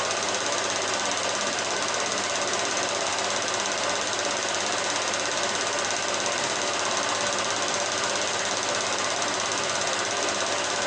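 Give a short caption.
16mm cine projector running: a steady, even mechanical clatter of the film transport that does not change.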